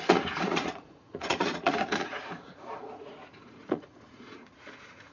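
Small metal baking pan sliding and scraping out through the plastic slot of a toy light-bulb baking oven. It clatters and clicks in the first two seconds, with one sharp knock about four seconds in.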